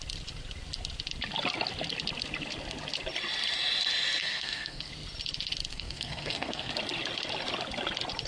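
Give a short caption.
Scuba regulator breathing heard underwater.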